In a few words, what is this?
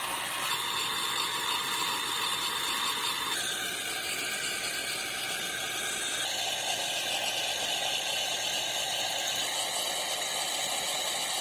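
espresso machine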